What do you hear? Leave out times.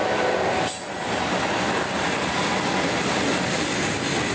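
Freight train of gondola cars loaded with steel pipes rolling past: a steady, loud rumble of steel wheels on the rails, broken by a few sharp knocks.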